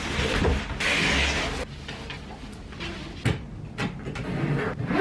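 A large hard-shell suitcase being slid out of its cardboard shipping box: a rushing scrape of cardboard for about two seconds, then a couple of sharp knocks as the case is handled and set down on the wooden floor.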